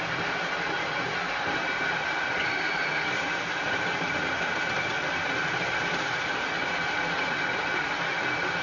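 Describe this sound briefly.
Metal lathe running steadily while a twist drill in the tailstock bores into the spinning workpiece, its spindle and gearing giving an even hum with a steady high whine.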